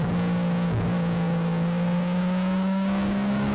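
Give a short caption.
1971 Triumph GT6's straight-six engine running hard under racing load, heard loud from inside the cabin.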